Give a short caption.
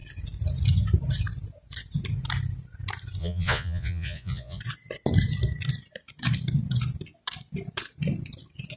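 Crunching, scuffing footsteps on gritty concrete pavement: many short scrapes, with a low rumble underneath.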